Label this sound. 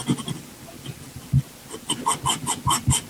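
pencil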